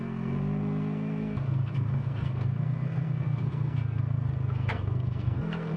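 Off-road vehicle's engine running under throttle on a trail, its pitch dropping about one and a half seconds in and rising again near the end, with a few sharp knocks and rattles.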